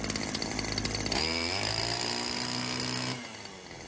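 Oleo-Mac Sparta 25 brushcutter's small two-stroke engine running loudly on the bench. Its sound changes about one and a half seconds in, then it drops off near the end and winds down to a stop. It is smoking from an oil-rich fuel mix.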